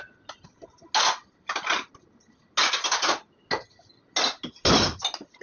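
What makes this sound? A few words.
dishes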